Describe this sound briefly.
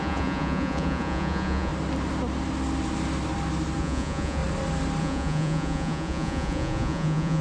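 Heavy diesel engine running at a steady speed, its even hum unbroken.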